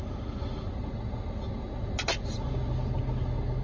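Steady low rumble of a car heard from inside its cabin, with two short sharp clicks a little past halfway, while sauce is squeezed from a plastic squeeze bottle.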